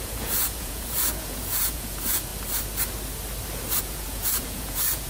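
Graphite pencil sketching on sketchbook paper: faint, short, light strokes, a little under two a second, as the bottle's neck is drawn in.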